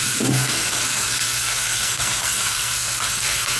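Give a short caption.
Fish fillets frying in a lightly oiled electric skillet, a steady sizzle. A few soft knocks come through it.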